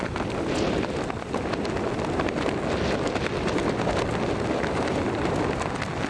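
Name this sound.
horn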